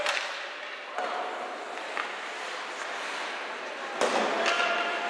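Sounds of a youth ice hockey game in a rink: a few sharp knocks from play on the ice over a steady crowd hubbub of spectators calling out, the shouting growing louder in the last couple of seconds.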